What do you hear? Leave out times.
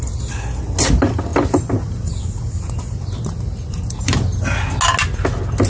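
Metal clinks and knocks of a hydraulic power-trim ram and its bolt being handled and fitted into an outboard's transom bracket: a few scattered short taps over a steady low rumble.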